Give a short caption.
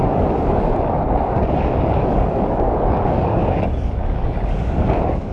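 Loud, constant wind buffeting on the camera microphone from the airflow of a paraglider in flight, swelling and easing in uneven gusts.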